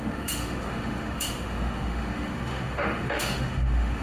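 Eating at a bowl of udon noodles with chopsticks: a couple of short clicks of the chopsticks against the bowl, then two quick slurps about three seconds in, followed by a low thump. A steady low hum runs underneath.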